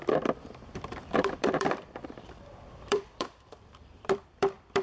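Cardboard and plastic toy packaging being handled, with quick rustling clicks. Then five sharp separate taps as small hard PVC figures are set down on a cardboard box.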